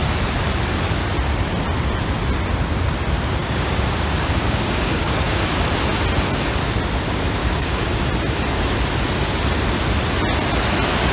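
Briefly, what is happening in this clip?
Steady rushing of flowing water, like a mountain stream or waterfall.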